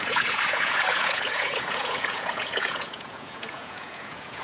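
Water poured from a metal pot into a hot iron kadai over a wood fire, splashing steadily for about three seconds and then tailing off.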